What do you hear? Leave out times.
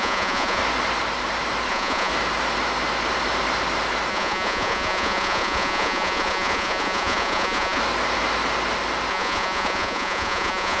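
DD16 diesel-hydraulic locomotive idling at a standstill, with a steady engine sound.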